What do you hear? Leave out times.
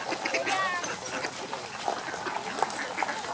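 Mallard ducks quacking, in short broken calls.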